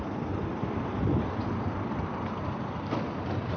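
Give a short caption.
City street traffic.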